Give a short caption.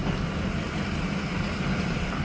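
Steady road noise inside the cab of a vehicle driving slowly along a gravel road: a low engine and tyre rumble with no distinct knocks or changes.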